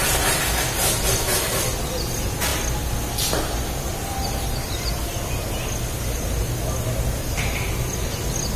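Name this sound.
chalk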